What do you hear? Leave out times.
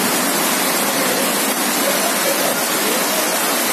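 Heavy rain pouring onto a waterlogged paved street, a dense, steady hiss of splashing drops.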